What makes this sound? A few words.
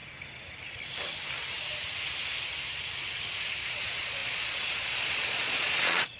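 balloon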